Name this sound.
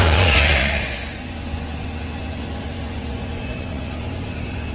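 truck engine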